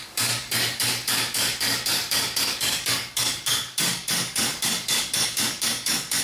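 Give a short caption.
A hammer strikes a steel tool held against the cast-iron block of a Toyota 2C diesel engine, working at a core plug.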